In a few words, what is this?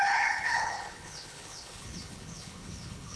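rooster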